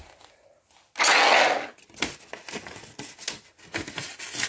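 Close handling noise: one loud rustle lasting under a second about a second in, then light taps and clicks as small objects and paper are moved about.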